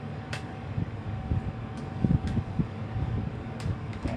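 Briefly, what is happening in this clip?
Kitchen range-hood exhaust fan running with a steady hum, with a few light clicks and knocks over it.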